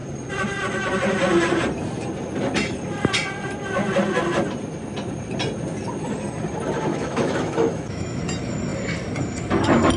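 Metal lathe turning a mild-steel truck rim plate, the cutting tool scraping and squealing against the steel, with a few sharp metallic knocks.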